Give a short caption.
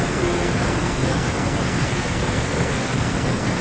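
Small waterfall splashing onto rocks and into a churning pool: a steady, loud rush of water.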